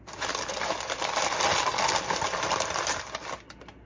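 Sheets of newspaper packing crumpling and crinkling by hand as a ceramic creamer is unwrapped, a dense crackle that starts a moment in and stops shortly before the end.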